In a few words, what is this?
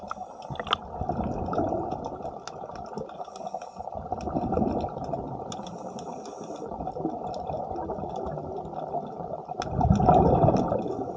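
air bubbles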